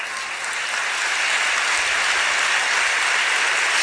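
Audience applause from a large hall, heard faintly through the stage microphone, swelling a little in the first couple of seconds and then holding steady.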